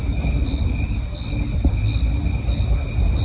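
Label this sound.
cricket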